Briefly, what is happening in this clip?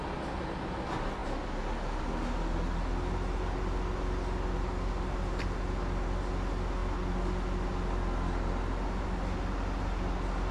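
A truck's diesel engine running steadily to drive its loading crane.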